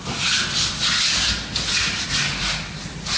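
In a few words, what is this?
wallpaper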